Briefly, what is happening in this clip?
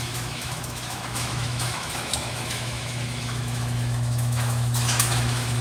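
LiftMaster garage door opener running as the sectional door opens, a steady low hum over the noise of the door moving along its tracks.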